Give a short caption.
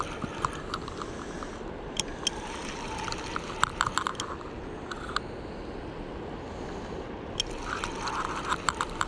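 Spinning reel being cranked to bring in a hooked catfish.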